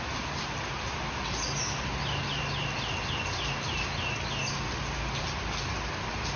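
A faint run of about nine short chirps, each falling in pitch, about four a second, from a small animal, over a low steady hum.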